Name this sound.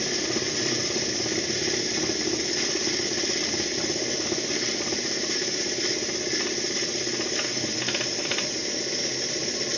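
model steam engine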